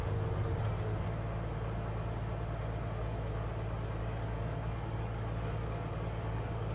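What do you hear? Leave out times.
A heavy vehicle engine running steadily at low speed, its pitch and level shifting abruptly a few times.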